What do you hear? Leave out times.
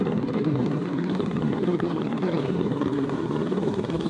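Mini bike engines running at high revs.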